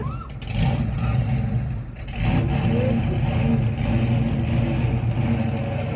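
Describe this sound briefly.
1966 Ford Mustang Fastback's engine running steadily.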